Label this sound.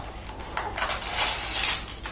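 wrapping paper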